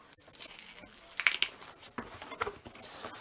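Shipping package being torn open: packing tape and packaging tearing and crinkling in irregular rustles, loudest about halfway through.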